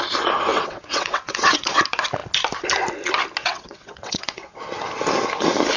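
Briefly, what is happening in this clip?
Close-up eating sounds: chewing and crunching of food in the mouth, with irregular sharp clicks throughout.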